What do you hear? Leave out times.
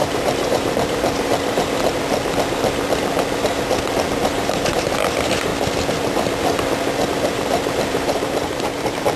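Small homemade Stirling engine running, its crank and linkage ticking in a fast, even rhythm over a steady low hum.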